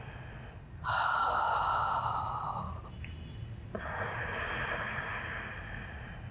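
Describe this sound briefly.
A woman's deep, close-miked breathing in time with Pilates chest lifts.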